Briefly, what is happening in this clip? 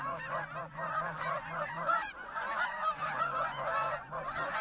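A large flock of Canada geese honking, many calls overlapping in a continuous chorus.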